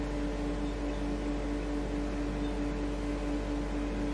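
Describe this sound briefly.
A steady hum made of several held tones that never change.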